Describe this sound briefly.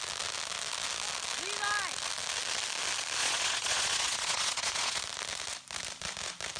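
Ground fountain fireworks spraying sparks: a continuous hiss thick with fine crackles, in several joined clips.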